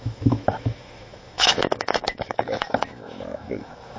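Handling noise as the quadcopter and camera are moved in close: a few faint knocks, then a quick burst of clicks and rustles in the middle.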